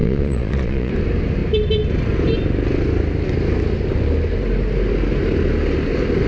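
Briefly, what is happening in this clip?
Street traffic of cars and motorcycles heard from a moving electric scooter, under a steady low rumble of wind and road noise.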